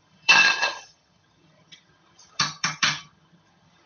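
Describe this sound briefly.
A steel ladle and metal pan clinking and clattering.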